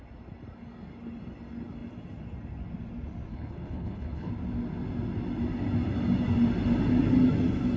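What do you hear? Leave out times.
Double-deck regional train departing past the platform, pushed by a DB class 245 diesel locomotive: the rolling noise of the coaches grows steadily.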